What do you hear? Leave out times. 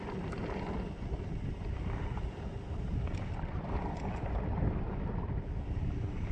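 Wind rushing over the microphone of a rigid mountain bike's action camera as it rolls down dirt singletrack, with tyre noise and scattered clicks and rattles from the bike over bumps.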